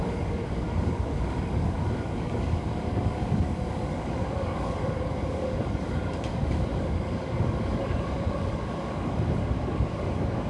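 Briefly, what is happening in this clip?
JR East E231 series electric train running, heard from inside the driver's cab: a steady rumble of wheels on rail.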